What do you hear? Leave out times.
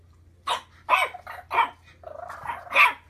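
A small puppy barking: about six short barks at uneven intervals.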